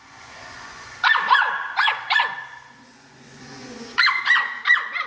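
A Jack Russell terrier puppy yapping in play at a power buffer: short high-pitched barks in two runs of about four each, a couple of seconds apart.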